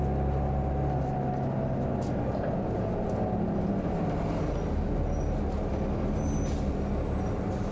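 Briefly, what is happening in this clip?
Interior of a 2006 New Flyer D40i diesel city bus under way: a steady engine and drivetrain drone over road noise, with faint rattles and squeaks.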